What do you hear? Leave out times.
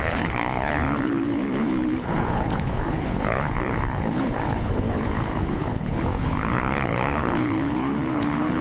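Motocross bike engine heard from on board, revving hard and dropping back again and again as the rider accelerates and backs off around a dirt track.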